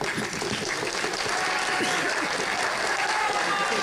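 An audience applauding, many hands clapping, with several voices talking and calling out over it.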